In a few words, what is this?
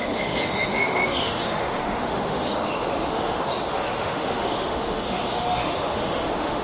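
bird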